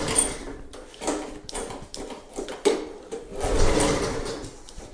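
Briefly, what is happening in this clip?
Tecumseh VLV55 vertical-shaft lawn mower engine being pull-started on a splash of fuel primed into it. It gives several short bursts.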